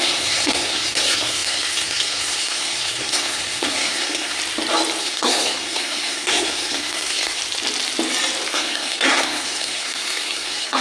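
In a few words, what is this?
frying oil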